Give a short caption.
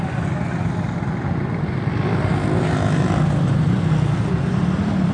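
Road traffic.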